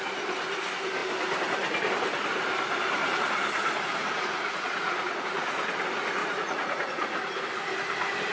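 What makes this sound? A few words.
train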